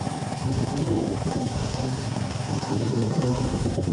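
A small engine running steadily, with rapid, even firing pulses and a steady whine above them.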